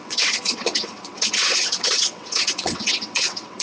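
Kitchen handling noise: a string of short, irregular rustles and scrapes, with one dull knock a little before three seconds in.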